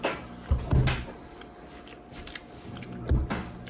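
A person eating at a table: a few short clicks and thumps, the strongest about a second in and another near the end, with quiet room tone between.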